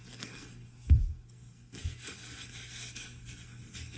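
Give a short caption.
Acrylic paint bottles being handled and opened on a table: a few sharp knocks and clicks, with rustling in between.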